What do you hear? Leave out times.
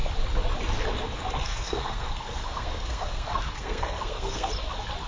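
Water trickling and gurgling in a small irrigation channel beside a rice paddy.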